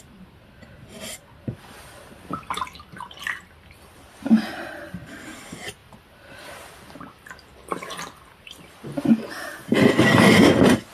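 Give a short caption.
A sponge being rinsed in a pot of water: small splashes and drips.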